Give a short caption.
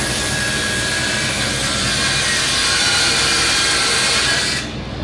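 A 10-inch, 2 HP table saw rip-cutting the tongue and groove off a spruce 2x6.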